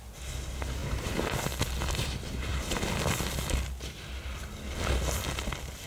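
Blocks of pressed black iron oxide powder being crushed, crackling and crumbling with scattered sharp crunches in uneven swells.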